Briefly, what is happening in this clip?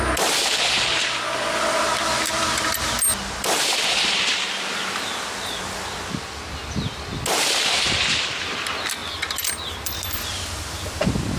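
Five rifle shots from a Howa 1500 in .223 fitted with a four-port muzzle brake.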